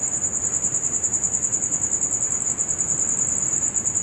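A cricket trilling steadily in the background: one continuous high-pitched, rapidly pulsing trill, faint.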